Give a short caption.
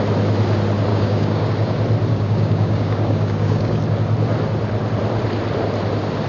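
Powerboats running at speed through breaking waves: a steady low engine drone over the rush of spray and surf, with wind buffeting the microphone.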